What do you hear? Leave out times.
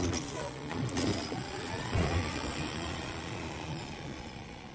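Mack automated side-loader garbage truck pulling up, its diesel engine running and air brakes hissing, as its hydraulic arm grips a wheeled trash cart, lifts and dumps it and sets it back down.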